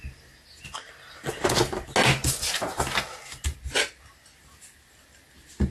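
Foam ink dauber patting ink onto a clear rubber stamp in quick soft taps, then paper and the clear stamp being handled with rustling and clicks, and one soft thump near the end as the stamp is pressed onto the card.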